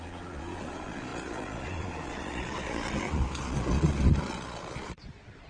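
Cab-over camper truck driving up and past, its engine hum and road noise growing louder and loudest about four seconds in. The sound cuts off abruptly near the end.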